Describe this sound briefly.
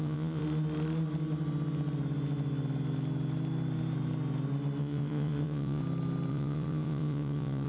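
Electric motors and propellers of a multicopter heard from a camera mounted on the craft itself, close up: a loud, steady hum of several pitches that wavers slightly up and down as the throttle changes in flight.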